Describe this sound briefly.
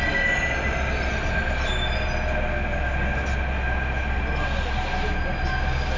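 Delhi Metro train running, heard from inside the carriage: a steady low rumble with a thin, steady high-pitched whine over it.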